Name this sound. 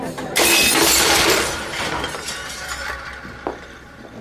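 breaking glass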